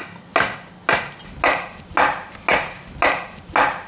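Chef's knife chopping through folded, rolled-out noodle dough and knocking on a wooden cutting board: even strokes, about two a second, as the dough sheet is cut into knife-cut noodles.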